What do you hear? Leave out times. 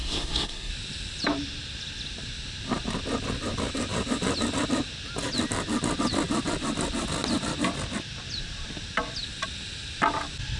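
Bamboo poles being worked by hand: runs of quick, rhythmic rasping strokes, with a few sharp knocks later on. A steady insect drone and short high chirps run behind.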